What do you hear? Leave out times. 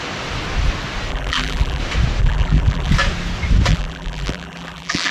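Linden branches rustling as the flower clusters are picked off by hand, with a handful of short, sharp snaps.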